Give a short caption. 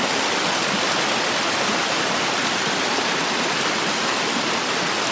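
Shallow creek water rushing steadily over rocks and fallen logs.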